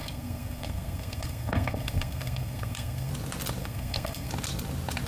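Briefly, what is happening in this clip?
Birch-log wood fire crackling in a fireplace: irregular sharp ticks and pops, with a few louder snaps, over a low steady rumble of the burning.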